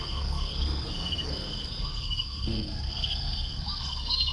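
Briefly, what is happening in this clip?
Steady high-pitched insect chorus.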